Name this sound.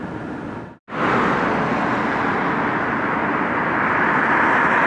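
road traffic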